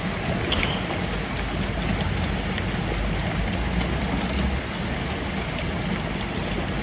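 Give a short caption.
Rain falling steadily on a wet street, a faint, even hiss with a low rumble underneath.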